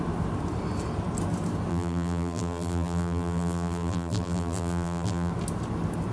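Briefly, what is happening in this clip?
Steady low background hum, with faint scattered crinkles and taps as a block of cream cheese is squeezed from its wrapper into a blender jug.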